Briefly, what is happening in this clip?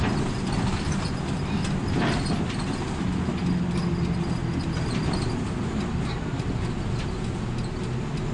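City bus engine running and road noise heard from inside the cabin as the bus drives, with a few light knocks and rattles.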